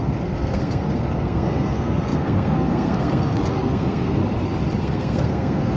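Steady rushing wind noise on the microphone, heaviest in the low end, with a few faint ticks.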